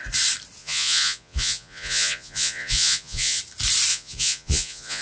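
A small foam ink applicator rubbed over the edges of paper in quick back-and-forth strokes, about two a second, each a short dry scratchy swish: inking and distressing the page edges.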